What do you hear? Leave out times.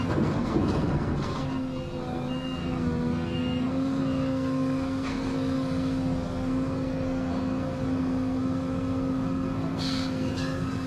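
Volvo 235EL excavator's diesel engine running steadily under load.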